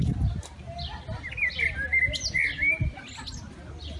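A bird chirping: a quick run of short, gliding calls in the middle, after low thumps and rumble from the handheld phone near the start.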